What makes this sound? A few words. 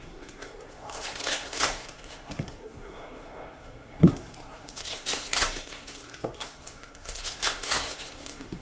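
trading cards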